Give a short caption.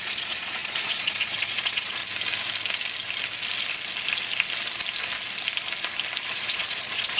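Chicken thighs frying in hot vegetable oil in a skillet: a steady sizzle with many small crackles.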